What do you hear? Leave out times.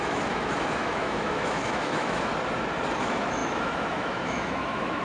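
81-722 'Yubileyny' metro train moving through the station: wheels rumbling on the rails under an electric whine from its traction drive.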